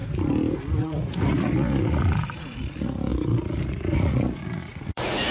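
A lion roaring and growling while a herd of Cape buffalo attacks it, in repeated calls that rise and fall in pitch. About five seconds in, the sound cuts abruptly to a different recording: a steady hiss with low thuds.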